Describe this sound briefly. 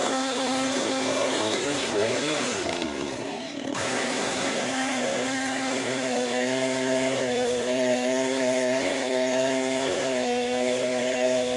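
Petrol chainsaw crosscutting a birch log into firewood lengths: the engine runs at steady high revs while the chain cuts through the wood. A few times the pitch drops and swoops back up as a cut finishes and the throttle is eased before the next cut.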